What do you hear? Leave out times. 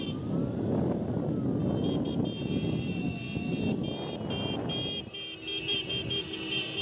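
Celebratory car-horn honking in heavy street traffic: many horns sounding together over engine noise, with shouting voices.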